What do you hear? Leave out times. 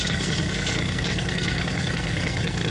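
A motor running steadily: a low hum with a faint high whine above it.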